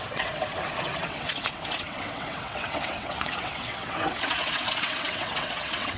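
Water poured from a vessel onto a heap of raw chicken pieces in a metal tray, trickling and splashing as the meat is rinsed by hand. The splashing grows a little heavier about four and a half seconds in.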